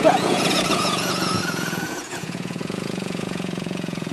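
Small nitro engine of an RC car revving with a rising whine, then settling into a steady buzz about two seconds in.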